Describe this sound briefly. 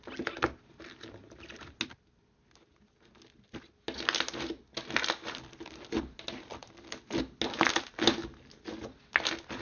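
Pink slime studded with small foam beads being poked, squeezed and stretched by hand: clusters of small sticky clicks and crackles, coming in bursts with short pauses between.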